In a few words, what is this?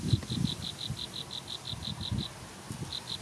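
insect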